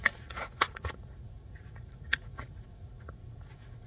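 A leather handbag being handled: about four sharp metallic clicks in the first two and a half seconds, from its metal rings, chain and zipper knocking together, with light rustling between.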